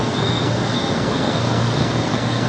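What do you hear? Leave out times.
KTM Komuter electric train at a platform: a steady hum from the standing train, a run of short high beeps as the doors close.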